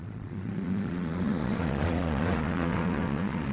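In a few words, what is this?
car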